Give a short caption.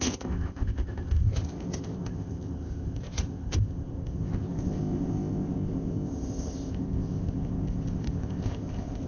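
A car driving.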